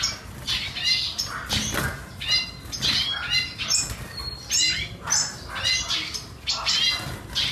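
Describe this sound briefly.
Small caged finch-like birds fluttering and flapping their wings against the cage, with frequent short, high chirps throughout.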